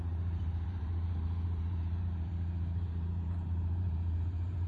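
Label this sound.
diesel engine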